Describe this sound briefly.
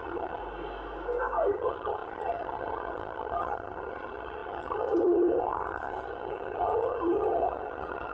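A Yaesu FT-450 transceiver tuned to CB channel 27.185 MHz is receiving. Faint, hard-to-make-out voices from stations on the band come and go through a steady radio hiss.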